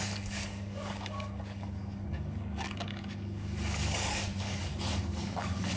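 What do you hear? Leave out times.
Handling noise from a portable CD player and a CD-R disc: scraping and rubbing of plastic in the hands.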